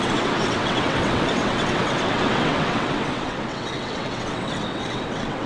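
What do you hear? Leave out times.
Steady rushing woodland background noise.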